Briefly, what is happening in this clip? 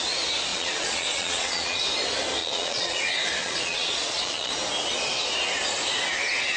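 Forest ambience of many birds chirping and trilling in short, overlapping calls over a steady background hiss.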